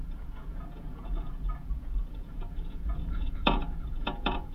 Sirutėnai, Lithuania, rusty barbed wire
A fragment od barbed wire, probably even from soviet times. Contact microphones recording.